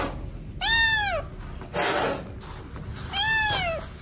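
A young kitten meowing twice, high-pitched calls that rise and fall in pitch, about a second in and again a little past three seconds, with the end of an earlier meow at the very start. A short breathy rushing noise about two seconds in.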